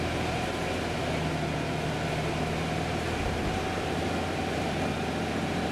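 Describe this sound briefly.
Cabin ride noise of a 2011 Orion VII hybrid city bus under way.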